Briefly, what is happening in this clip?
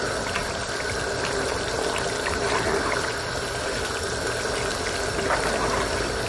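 Curry goat's thick gravy simmering and bubbling in a pan, with a ladle stirring through the stew now and then.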